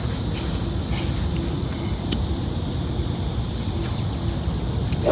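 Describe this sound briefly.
A practice swing with a golf driver.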